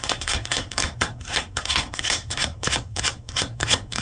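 Tarot deck being shuffled by hand, cards slapping and tapping against each other in a steady run of quick clicks, about three a second.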